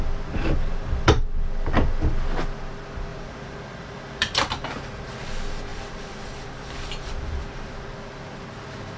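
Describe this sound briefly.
Irregular clunks, knocks and scrapes of steel parts being handled: a Hobart mixer beater being worked and turned against its broken shaft held in a bench vise.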